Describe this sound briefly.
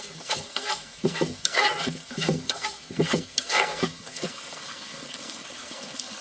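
Kitchen work.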